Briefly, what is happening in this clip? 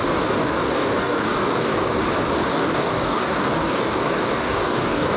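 Creek water rushing steadily, a loud, unbroken wash of noise.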